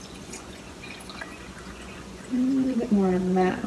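Water being poured from a glass pitcher into a glass: faint trickling with small drips and splashes. From about two seconds in, a woman's wordless voice sounds over it and is the loudest thing.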